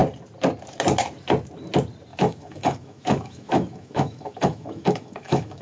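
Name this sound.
knocking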